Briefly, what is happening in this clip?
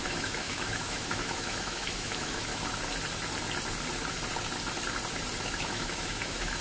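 Pestiño dough pieces frying in hot oil in a black iron pan on a low gas flame: a faint, steady sizzle with scattered small crackles.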